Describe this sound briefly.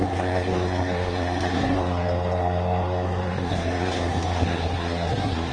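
BMW K1600 GTL motorcycle's inline-six engine running while the bike is ridden, its pitch drifting slowly up and down.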